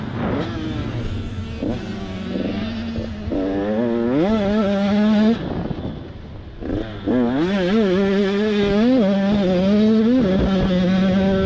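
Supermini motocross bike engines revving, the pitch climbing and dropping again and again with the throttle, briefly quieter a little past the middle.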